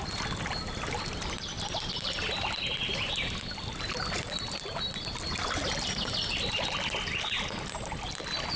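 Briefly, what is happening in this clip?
Campfire crackling with many small sharp pops over the steady rush of a river.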